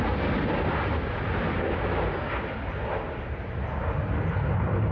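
A fighter jet flying low overhead, its engine noise loud and steady.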